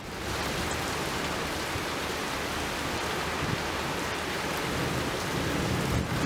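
Heavy rain pouring steadily in a thunderstorm, after wind buffets the microphone for the first half-second. A low rumble of thunder swells near the end.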